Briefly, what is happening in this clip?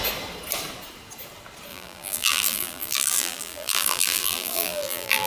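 Cotton swab scrubbing dust off the blades of an HP Notebook 15 laptop's cooling fan. Irregular bursts of rubbing, clicks and short squeaks, with brief pauses between strokes.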